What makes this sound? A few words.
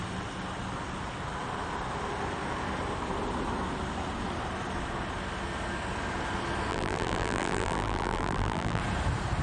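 engine noise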